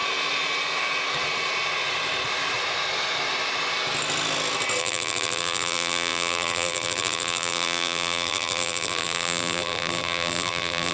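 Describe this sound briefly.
Electric hand mixer running steadily, its twin beaters whisking beaten egg whites as egg yolks are added, with a steady motor whine.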